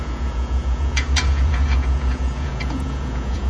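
A few light metallic clicks as a long steel hex nut is fitted and threaded onto the threaded shaft of a hydraulic cam bearing installer. Two come close together about a second in and one comes near the end, over a low steady hum.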